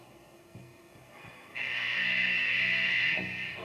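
Electric guitar amplifiers buzzing between songs: a steady low hum throughout, with a louder high buzz that comes in about one and a half seconds in and cuts off shortly before the end.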